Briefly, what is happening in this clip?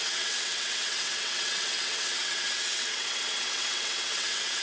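Belt grinder running with a steady whine.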